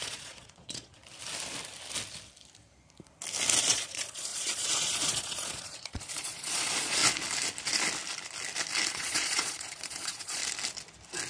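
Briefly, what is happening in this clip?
A crumpled sheet crinkling and rustling in long bursts as small terracotta clay pots are handled and shifted around on it, with a few light knocks.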